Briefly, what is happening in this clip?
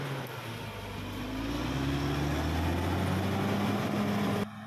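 Caterpillar D6R XL bulldozer's diesel engine running steadily at high speed while the blade pushes soil.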